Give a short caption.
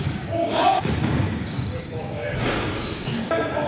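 Game sound of indoor basketball: the ball bouncing on the court and players' voices and shouts, with the echo of a large gymnasium.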